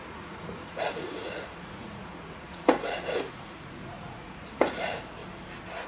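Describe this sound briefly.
Chef's knife slicing bratwurst into rounds on a wooden cutting board: about five separate cuts, each ending in a short knock of the blade on the wood.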